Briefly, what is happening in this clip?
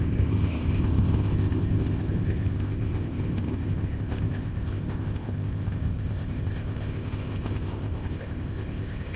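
Freight train of covered sliding-wall wagons passing close by: the steel wheels running over the rails make a loud, steady noise that does not let up as wagon after wagon goes past.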